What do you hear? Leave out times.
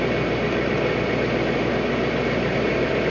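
Diesel engine of a military truck running steadily while driving, heard from inside the cab.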